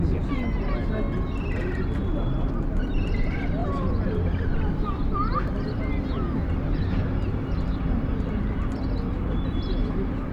Queue For Ice Cream, Aldeburgh, Suffolk, UK - Queue
On the sea front a queue is waiting for ice cream and coffee from a small shop. The service is slow and the people wait with patience. Passers-by talk and children play. Is this a very "English" scene ? I think so.
I am experimenting again with laying the mics on the ground to make use of a "boundary effect" I have noticed before.
Recorded with a MixPre 6 II and 2 x Sennheiser MKH 8020s.
England, United Kingdom